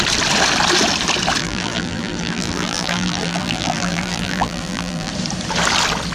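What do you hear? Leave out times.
Hooked redfish thrashing and splashing at the water's surface, with water lapping at the bank.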